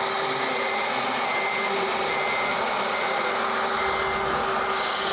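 Radio-controlled scale model excavators working, a steady mechanical whir with a faint high beep that repeats on and off.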